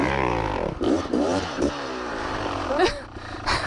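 Dirt bike engines revving up and down under load on a steep, loose uphill trail, the pitch rising and falling with the throttle several times.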